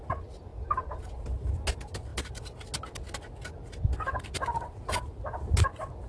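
Long-handled digging tool chopping and scraping into dry soil and stones: a run of sharp, irregular clicks and scrapes, with a heavier thud a little after five and a half seconds in. Short pitched chirps come in here and there.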